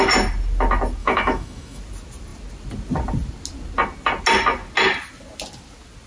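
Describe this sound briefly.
Light clinks and knocks of a paintbrush against a glass water jar and a plastic watercolour palette on a glass desktop, as the brush is rinsed and loaded with paint.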